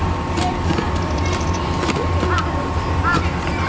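Capybara gnawing a wooden log, its incisors scraping and clicking against the wood in scattered short strokes, over a steady low background rumble.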